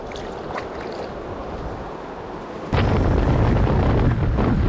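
Steady river water running, then an abrupt cut about three seconds in to the loud low rumble of a truck driving on a gravel road, with wind buffeting the microphone.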